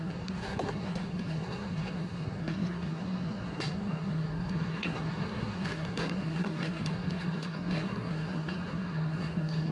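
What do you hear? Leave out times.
Outdoor field sound with a steady low hum and scattered clicks.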